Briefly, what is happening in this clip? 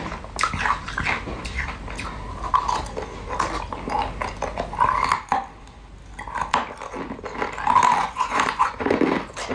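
Clear ice being bitten and chewed close to the microphone: fast, crisp crunching and cracking as chunks broken from a block frozen in a plastic water bottle are crushed between the teeth, with brief pauses.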